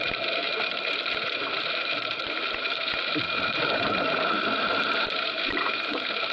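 Underwater sound around scuba divers: a steady hiss and bubbling, with many scattered sharp clicks.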